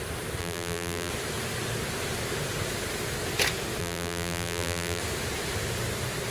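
Steady hiss of outdoor background noise, with one short sharp tap about three and a half seconds in.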